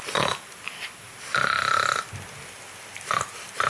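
Newborn baby grunting and squeaking: a short grunt near the start, a longer squeaky whine about one and a half seconds in, then two brief grunts near the end.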